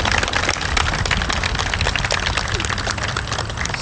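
A small crowd applauding with many overlapping hand claps that thin out towards the end, over a low steady rumble.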